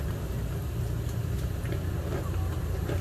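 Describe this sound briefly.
Steady low hum.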